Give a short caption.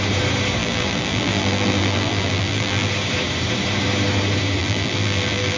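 Old fuel dispenser's electric pump motor running with a steady low hum while it pumps 95-octane benzine into a car's tank.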